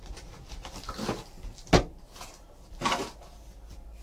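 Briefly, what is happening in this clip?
Hands handling and opening a small cardboard trading-card box: scattered taps, scrapes and knocks of cardboard.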